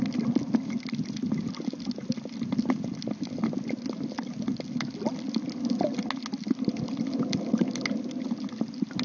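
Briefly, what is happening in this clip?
Muffled underwater sound picked up by a camera held below the surface over a coral reef: a steady low rumble of moving water with many small scattered clicks and crackles.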